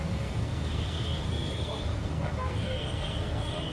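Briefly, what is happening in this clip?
Voices of a gathered crowd over a steady low rumble, with scattered high chirping tones.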